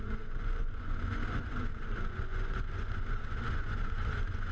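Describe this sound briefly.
A hatchback at track speed: steady wind rush and buffeting on an outside-mounted microphone, with the engine heard faintly under it, its pitch rising and dropping as the car accelerates and shifts through the corners.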